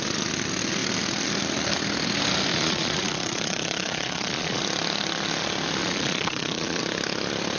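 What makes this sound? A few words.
lawn mower engine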